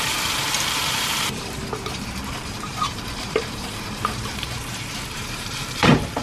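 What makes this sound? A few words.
frying pan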